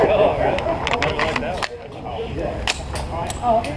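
Sharp metallic clicks of handguns being loaded and readied: a quick run of clicks, then two louder snaps about a second apart, with murmured voices underneath.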